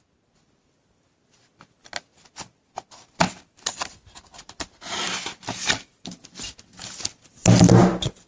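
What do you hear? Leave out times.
Plastic wrapping on a Blu-ray case crinkling and tearing as it is handled.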